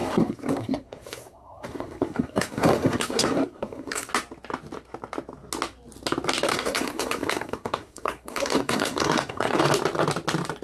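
Clear plastic clamshell packaging crinkling and crackling as it is handled and pulled away from an owl coin bank, in bursts with a short lull about halfway through.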